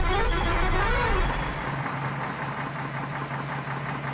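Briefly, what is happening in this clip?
Truck engine running.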